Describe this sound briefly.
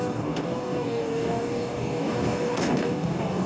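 JCB 3DX backhoe loader's diesel engine running under work with a steady drone, its pitch sagging briefly now and then as the hydraulic arm digs and swings. A few sharp knocks.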